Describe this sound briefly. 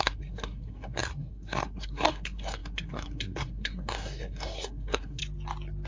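Close-miked chewing and crunching of fried rohu fish and rice: irregular wet mouth clicks and crisp crunches, with a steady low hum underneath.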